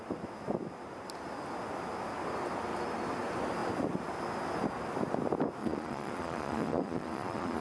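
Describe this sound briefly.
Steady outdoor city roar heard from a high rooftop, a dense rushing noise with no clear pitch.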